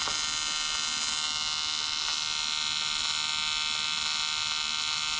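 Welding arc buzzing steadily at a high pitch while an elbow is welded onto an intercooler pipe.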